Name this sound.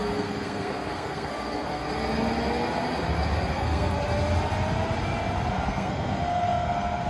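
combine harvester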